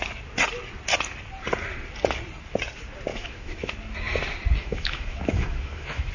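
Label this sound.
footsteps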